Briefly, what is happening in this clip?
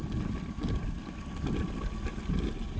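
Wind rumbling on the action camera's microphone together with the tyre noise and rattle of a Scott Voltage electric mountain bike riding fast down a rough dirt trail, with occasional knocks over bumps.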